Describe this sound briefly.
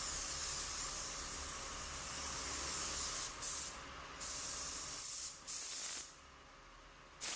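Air-fed gravity-cup spray gun hissing steadily as it sprays paint onto a bus panel.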